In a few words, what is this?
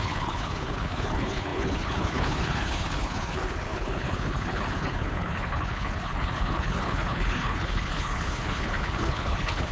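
vehicle engine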